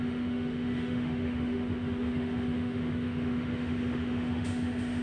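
Steady machine hum: one low held tone under a faint even hiss, unchanging throughout.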